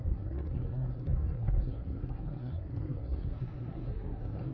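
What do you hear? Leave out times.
Steady traffic and riding noise recorded from a bicycle on a city street: a loud, wavering low rumble with a few brief sharp clicks scattered through.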